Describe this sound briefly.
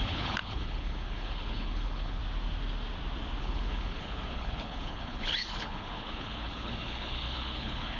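Steady road traffic noise from a street, with a few brief knocks.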